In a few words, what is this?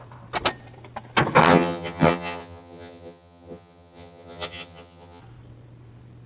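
scrap metal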